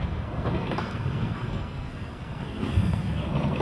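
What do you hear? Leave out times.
Wind buffeting the camera microphone, a steady low rumble, with a couple of faint clicks.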